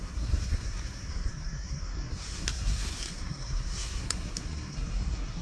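Wind buffeting the microphone: a low, uneven rumble, with a few faint ticks.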